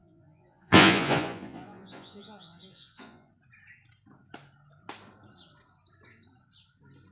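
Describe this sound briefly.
A bird singing runs of quick repeated high notes.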